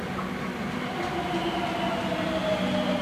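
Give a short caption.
Madrid Metro electric train pulling into the station alongside the platform, a steady hum with a motor whine that falls slowly in pitch, growing slightly louder as it comes closer.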